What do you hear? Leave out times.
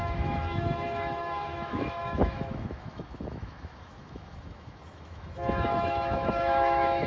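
Union Pacific freight locomotive's multi-chime air horn sounding two long blasts.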